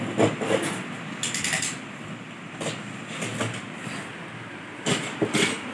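A box cutter scraping and slicing along the packing tape of a flat cardboard box, with short scratchy cuts and light knocks against the cardboard, a louder cluster of strokes about five seconds in.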